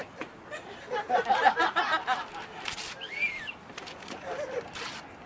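Paper being torn by hand, with two short ripping tears about two and a half and four and a half seconds in, among people's voices and laughter.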